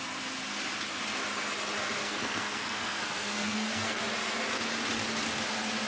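Two N scale model locomotives running around a test loop at about half throttle: a steady rushing hiss of small motors, gears and wheels on rail, with a low hum growing stronger about halfway through.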